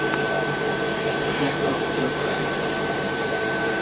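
Steady electrical hum from a home-built IGBT half-bridge inverter and its high-frequency X-ray transformer, several held tones with a thin high whine over them, running evenly.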